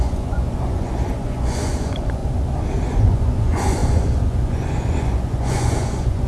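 A man breathing close to the microphone: three noisy breaths about two seconds apart, over a steady low rumble.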